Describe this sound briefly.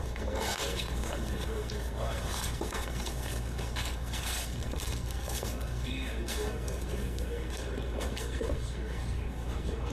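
Handling noise from trading-card blaster boxes and packs: plastic shrink-wrap crinkling, with scattered light clicks and taps as boxes and foil packs are picked up and set down. A steady low hum runs underneath.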